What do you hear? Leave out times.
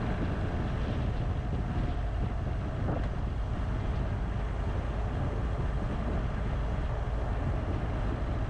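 Car driving along a dirt road: a steady low rumble of tyres and wind on the microphone.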